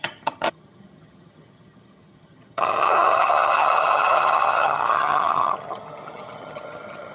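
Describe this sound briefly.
Kitchen clatter: a plastic scoop knocking in a shaker cup, with a series of separate clicks and taps.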